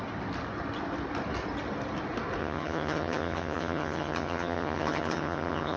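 LEGO toy train running along its plastic track: a steady motor hum and wheel noise with scattered light clicks, growing a little louder as the train comes past.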